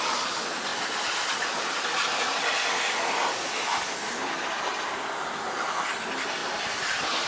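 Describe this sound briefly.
Power washer wand spraying a jet of water across a car's engine bay: a steady hiss of spray whose level wavers as the jet moves over the surfaces.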